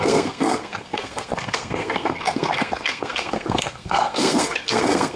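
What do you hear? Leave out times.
Noodles slurped and chewed close to the microphone.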